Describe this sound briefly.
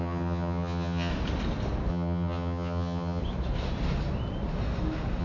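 Downtown street ambience: a steady low rumble of traffic, with an electric trolleybus in the intersection.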